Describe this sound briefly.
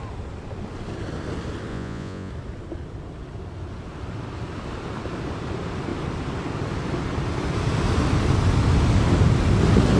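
Ocean water noise.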